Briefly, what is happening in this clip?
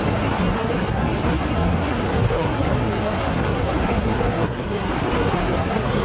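Rough surf breaking continuously, loud and steady, with wind rumbling on the microphone.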